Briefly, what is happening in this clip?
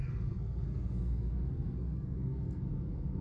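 Car travelling at highway speed, heard from inside the cabin.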